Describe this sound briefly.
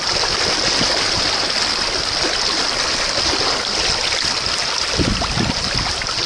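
Fast river current rushing and splashing around a wading angler's legs, a steady hiss of moving water.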